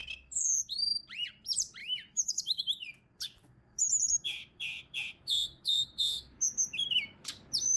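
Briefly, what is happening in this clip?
Hill blue flycatcher (Cyornis whitei) singing.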